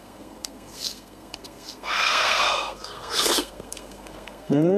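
Eating shaved ice from a small cup with a spoon: light clicks of the spoon in the cup, then a noisy slurping mouthful about two seconds in and a shorter one just after. Near the end comes a loud hummed 'mmm' of enjoyment that rises and falls in pitch.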